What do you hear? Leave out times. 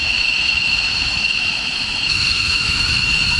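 F-22 Raptor's jet engines running at idle on the ground: a steady high-pitched turbine whine over a low rumble.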